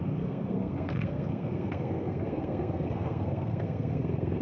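Chicken pieces deep-frying in a large wok of bubbling oil: a steady sizzle over a low, even rumble, with a brief click about a second in and another near two seconds.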